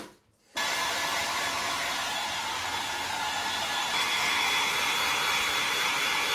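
Handheld hair dryer blowing steadily on a wet dog's fur, with a thin, steady high whine over the rush of air. It starts abruptly about half a second in.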